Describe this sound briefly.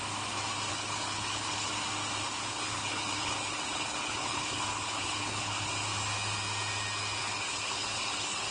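Milwaukee table saw running under load while ripping a long pine board, the blade cutting steadily through the wood.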